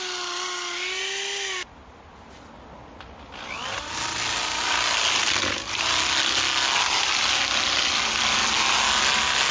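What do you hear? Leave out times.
Drill spinning a sanding mandrel on an extension against carved wood.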